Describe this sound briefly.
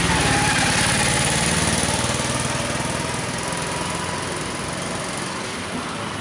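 Street traffic: motorbikes and auto-rickshaws going by as a steady noise.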